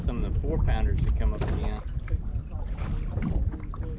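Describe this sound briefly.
Wind buffeting the microphone and choppy water slapping against the hull of a bass boat: an uneven low rumble that swells and dips.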